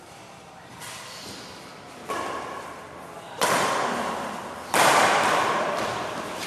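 Badminton rackets striking a shuttlecock in a fast doubles rally: five sharp hits a second or two apart, the two in the middle the loudest, each ringing on in the echo of a large hall.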